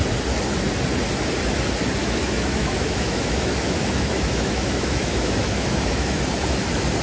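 Waterfall pouring into a rocky plunge pool: a steady rushing of falling water.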